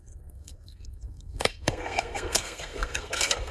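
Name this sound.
ladle and pot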